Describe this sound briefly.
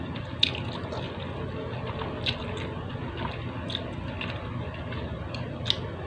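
Close-up mukbang eating of Indomie soto instant noodles: quiet chewing and slurping of noodles, with a few short sharp clicks scattered through, over a steady low hum.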